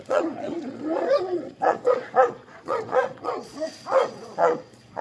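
Dogs barking repeatedly behind a fence, short barks at about two a second.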